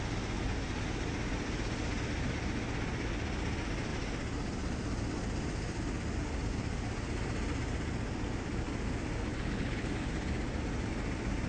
Marolles-sur-Seine, France - Sand quarry
Workers are extracting sand in a huge quarry.
28 December 2016, 14:30